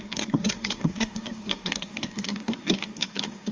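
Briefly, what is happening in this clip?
Quick clatter of small plastic clicks and rattles as the radio transmitter's stick gimbal is handled and fitted back into its case.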